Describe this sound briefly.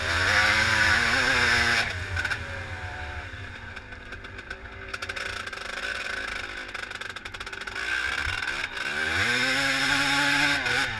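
Vintage twinshock motocross bike engine, heard close from a camera on the rider, revving up and down as it rides, its pitch rising and falling again and again with throttle and gear changes.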